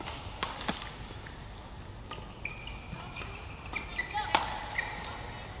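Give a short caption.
Badminton rally.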